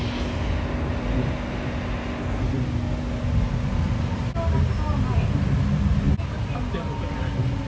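Cabin running noise of a Nippori-Toneri Liner rubber-tyred automated guideway train moving along its elevated track: a steady low rumble with a faint motor whine, whose tones shift about halfway through.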